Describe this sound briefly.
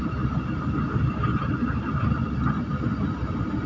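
Wheel loader's diesel engine running steadily as it loads a tractor trolley with earth.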